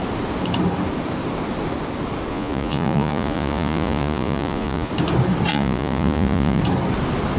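Sparse clicking at a computer: about six sharp single or doubled clicks, one every second or two, over a faint steady background hiss.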